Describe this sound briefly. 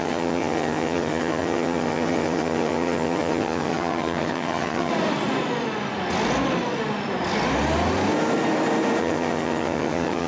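Terex T560 truck crane's engine running at raised revs to drive the hydraulics while the outrigger jacks are raised. The revs dip and climb back several times, with a few short low thumps.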